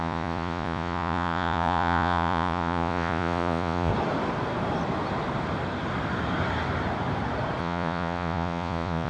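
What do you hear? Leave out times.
Distant road traffic: a steady wash of tyre and engine noise.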